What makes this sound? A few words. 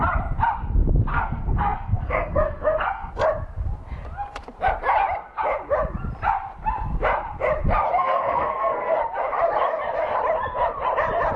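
dogs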